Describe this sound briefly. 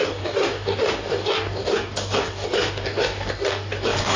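Frozen ice discs being bitten and chewed close to the microphone.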